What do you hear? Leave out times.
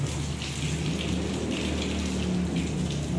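Water running from a garden hose, splashing onto a tiled floor and into a paddling pool, steady throughout.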